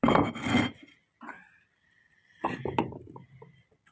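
Fired clay bricks set down and scraped on a concrete floor while they are arranged around a bed of coals: a loud knock and scrape about a quarter second in, then a cluster of smaller knocks and scrapes near three seconds.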